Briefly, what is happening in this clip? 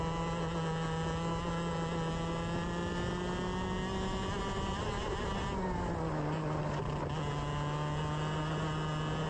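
A 125cc single-cylinder two-stroke TaG kart engine running at racing speed, heard on board.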